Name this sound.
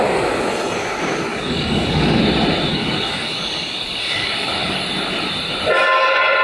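machinery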